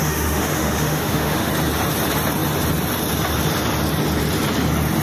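Corn-shelling machine (called a corn grinder) running steadily: a constant loud mechanical din with a low engine hum under it.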